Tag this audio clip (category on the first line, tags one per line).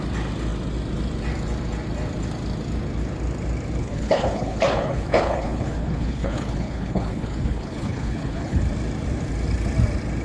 Sound effects > Other mechanisms, engines, machines
Construction
equipment
hardware
live-wire
saw
trucks
working